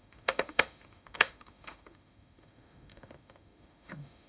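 Sharp clicks and taps of a screwdriver working a terminal screw on the plastic case of a model-train power pack. There are four loud ones in the first second and a half, the last the loudest, then a few fainter taps.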